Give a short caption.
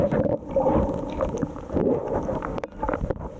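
Muffled underwater noise recorded by a submerged camera: a murky, gurgling wash of water sound, broken by frequent sharp clicks and knocks.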